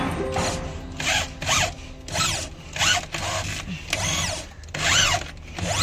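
Electric hand drill boring into a wooden block, run in a series of short trigger pulses. Each pulse is a whine that rises as the drill spins up and falls as it slows.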